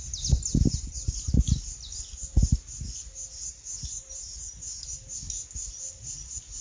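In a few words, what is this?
insect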